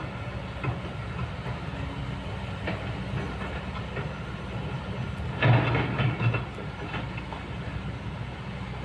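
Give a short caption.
Kobelco excavator's diesel engine running steadily while its bucket scrapes and knocks among river stones, giving irregular clanks and rattles of rock.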